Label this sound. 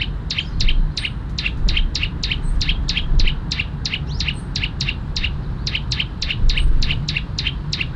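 bird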